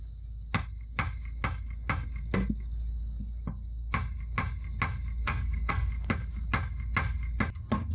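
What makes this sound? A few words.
knife chopping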